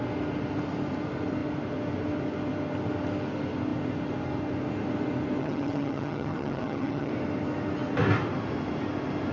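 Steady hum of a drop-tower ride's lift drive running with a constant low tone while the seat carriage is raised up the tower. A short, louder sound comes about eight seconds in.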